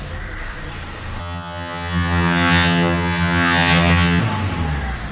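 Toyota Etios diesel engine idling, then revved up and let fall back twice in quick succession, about two and a half and four seconds in. It is run up to show the black exhaust smoke it is brought in for.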